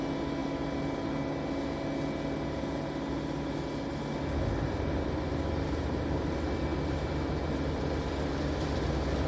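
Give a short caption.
Large lattice-boom crane's diesel engine running steadily with a constant hum. Late on, a deeper tone joins and the engine grows slightly louder.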